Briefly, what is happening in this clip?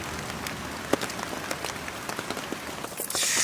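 Steady rain falling, with scattered sharp drips ticking.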